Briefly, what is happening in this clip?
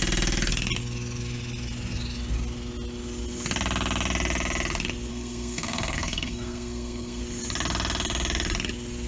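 Pneumatic engraving handpiece (air graver) buzzing as it cuts scrollwork into a polished metal door handle.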